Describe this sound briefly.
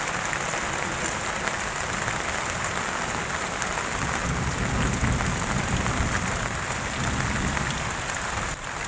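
Heavy rain falling onto puddles and muddy ground: a steady, dense hiss of splashing drops.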